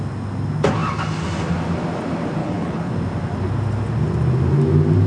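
A car engine running nearby: a steady low hum that grows louder near the end. A single sharp click comes about a second in.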